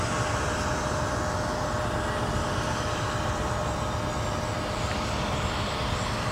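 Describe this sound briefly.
Departing aircraft's engines heard from a distance.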